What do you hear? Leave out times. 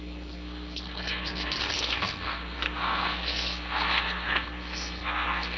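Steady electrical hum with tape hiss on an old film soundtrack.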